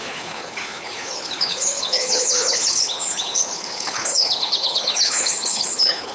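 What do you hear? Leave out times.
Dawn birdsong.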